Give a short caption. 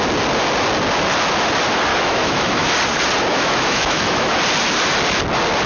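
Steady rushing noise of skiing downhill: wind buffeting the camera's microphone mixed with skis sliding over snow.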